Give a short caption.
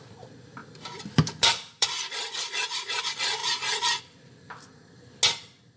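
Metal spatula scraping around the inside of a metal wok, spreading a pool of cooking oil, with sharp clinks of the spatula against the pan.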